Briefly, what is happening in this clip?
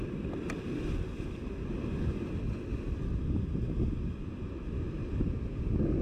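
Strong wind buffeting a chest-mounted camera's microphone, making a loud, steady low rumble.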